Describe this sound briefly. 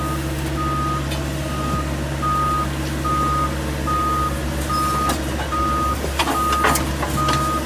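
Bobcat mini excavator's diesel engine running steadily under load as it grips and lifts a large boulder.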